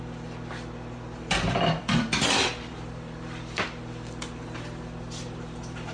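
Dishes and kitchen utensils clattering on a countertop in a short burst about one and a half seconds in, followed by a single sharp knock about a second later, over a steady low hum.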